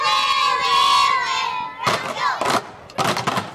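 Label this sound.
children shouting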